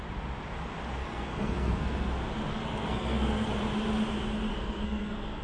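A vehicle crossing the road bridge overhead: a rumble of tyres and engine with a steady hum, swelling about one and a half seconds in and fading near the end.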